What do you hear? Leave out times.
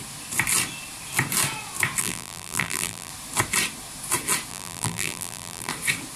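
Kitchen knife chopping green vegetable stalks on a cutting board.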